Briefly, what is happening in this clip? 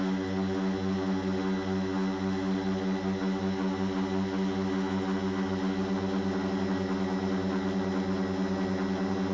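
Brushless motors (Multistar 2212 920kv) and 10x4.5 propellers of a quadcopter in flight, heard from a camera mounted on its frame: a loud, steady whining hum made of several stacked tones, wavering slightly in pitch and level.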